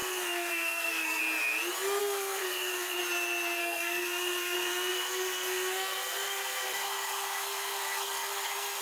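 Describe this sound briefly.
Dremel rotary tool spinning an abrasive wheel against the metal of antique hair tongs, a steady high whine.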